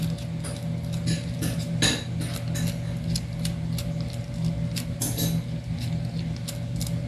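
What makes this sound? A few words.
kitten eating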